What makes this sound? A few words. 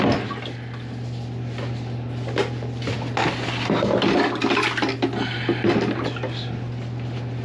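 kitchen sink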